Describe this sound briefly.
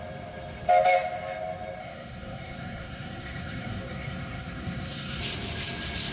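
Steam whistle of the Mount Washington Cog Railway's 0-2-2-0 cog steam locomotive #9 sounding a chord of several close tones.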